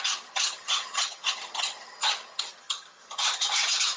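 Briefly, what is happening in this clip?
Paper towel and gloved fingers scrubbing hair and gunk off a sink pop-up drain stopper, in bunches of quick rubbing strokes.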